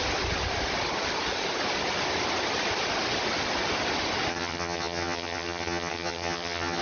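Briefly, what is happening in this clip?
Steady rush of a waterfall about 50 m high plunging into its pool.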